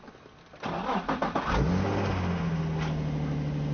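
Nissan 350Z's VQ35DE V6, fitted with a Greddy aftermarket exhaust, cold-started. The starter cranks for about a second, then the engine catches near the middle with a brief flare in revs and settles into a steady idle.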